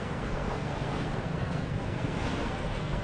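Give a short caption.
Steady wash of ocean surf with wind buffeting the microphone.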